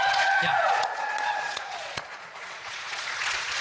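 A church congregation clapping, opened by a high, drawn-out cheer lasting over a second.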